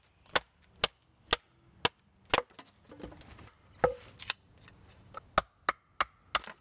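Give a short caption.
Batoning: a wooden baton strikes the spine of a knife again and again to split a stick of firewood into kindling.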